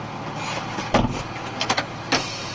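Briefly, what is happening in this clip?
Box truck's engine idling with a steady hum heard inside the cab.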